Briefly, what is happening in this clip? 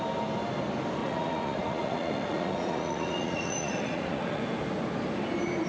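Shinkansen train running slowly at the platform just after uncoupling, a steady rumbling train noise.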